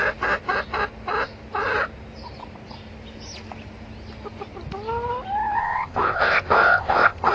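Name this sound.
chicken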